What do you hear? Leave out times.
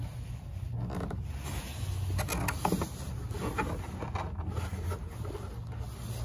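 Hands working masking tape and the adhesive backing of a carbon fiber vent cover on a C7 Corvette's rear brake duct: scattered rustling, crinkling and small clicks over a steady low hum.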